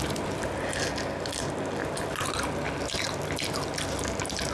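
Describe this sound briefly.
A person biting and chewing spicy sauce-coated fried chicken, with many short clicks and crunches of eating throughout.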